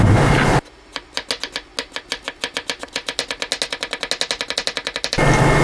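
Chef's knife slicing a carrot on a plastic cutting board: a run of sharp knocks of the blade hitting the board, starting slow and quickening to about seven or eight a second, then stopping.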